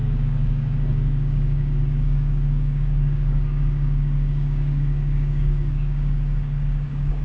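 Boat engine running steadily under way, with a brief dip in level near the end.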